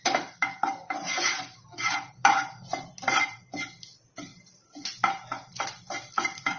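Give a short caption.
A wooden spatula stirring and scraping curry leaves and green chillies frying in a little oil in a non-stick pan, with quick, irregular knocks and scrapes over a light sizzle.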